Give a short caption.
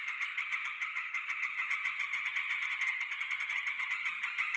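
Yellow-vented bulbul (trucukan) giving its noisy, agitated chatter: a fast, dense and unbroken run of calls with hardly a pause. This excited calling is used to provoke other bulbuls into answering.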